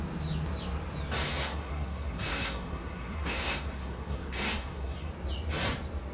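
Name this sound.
hand scraping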